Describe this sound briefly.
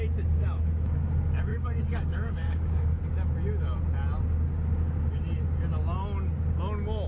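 Diesel pickup truck heard from inside the cab while driving: a steady low drone of engine and road noise, with people talking over it.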